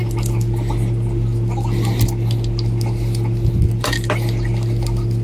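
Light clicks and scraping of a small screwdriver and fingers working on the metal chassis of a Lionel 671 turbine model locomotive, with a sharper click about four seconds in, over a steady low hum.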